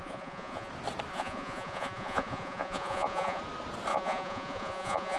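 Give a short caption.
Chef's knife cutting a yellow bell pepper on a wooden cutting board: crisp cuts through the pepper, each ending in a knock of the blade on the board. A few light strokes come first.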